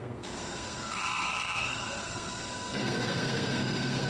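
Ambient noise of a large aircraft assembly hall: a steady machinery hum with faint tones, and a brief high beeping tone about a second in. At about three seconds the sound switches abruptly to a louder, steadier hum.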